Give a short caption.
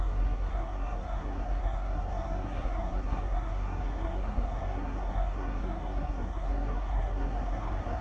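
Irish Rail 201 class diesel locomotive, with its 12-cylinder two-stroke EMD engine, running with a steady low rumble and whine as it moves slowly along the platform.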